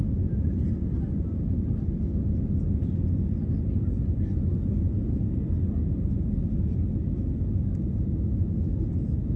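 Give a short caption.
Jet airliner cabin noise during the climb: a steady, loud, low rumble of engines and airflow heard from a window seat.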